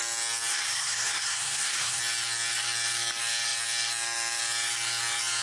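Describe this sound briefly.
Philips OneBlade electric trimmer-shaver running steadily as it is drawn over the face, shaving stubble: a continuous buzzing hum with a hiss over it.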